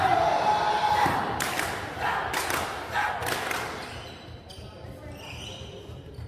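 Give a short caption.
Volleyball rally in a large gym with echoing sound.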